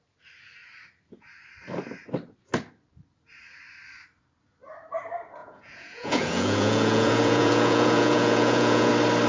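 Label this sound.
lawn mower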